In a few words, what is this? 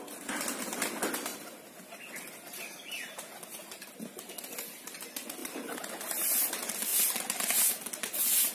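broom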